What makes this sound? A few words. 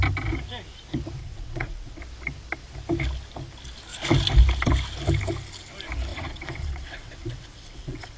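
fish splashing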